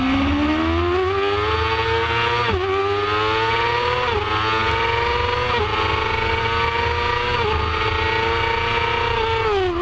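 2006 Yamaha R6's inline-four engine at full throttle on track, its pitch climbing and dropping back sharply with each of four quick upshifts. Near the end the pitch falls and jumps in short steps as the rider brakes and changes down.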